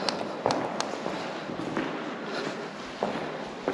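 Footsteps on a hard floor, irregular scuffs with a few sharper taps.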